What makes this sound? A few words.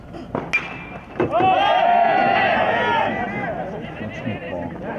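baseball bat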